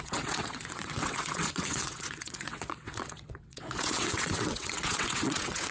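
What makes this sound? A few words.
plastic bag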